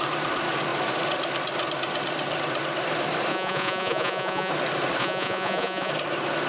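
Metal lathe running under a cut, as a hand-ground high-speed-steel parting tool fed in by hand cuts a groove into a half-inch shaft; a steady mechanical sound.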